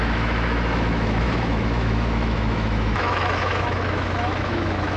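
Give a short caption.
Truck engine running steadily while driving, heard from the cab.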